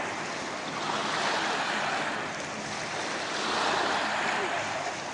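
River water washing and lapping against the bank, a steady rush that swells and ebbs every two seconds or so.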